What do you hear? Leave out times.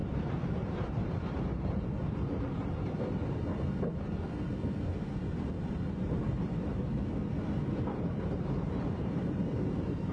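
Knox & Kane steam locomotive #58 running, heard from inside its cab: a steady, loud running noise with no breaks.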